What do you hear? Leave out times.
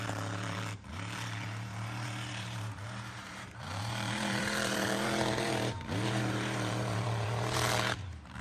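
Mega truck engine revving hard over and over.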